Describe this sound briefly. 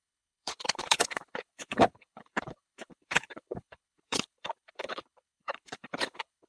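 LiFePO4 prismatic battery cells being slid and set into a stainless-steel frame: irregular knocks, taps and scrapes as the cells meet each other and the frame, in short clusters with brief pauses.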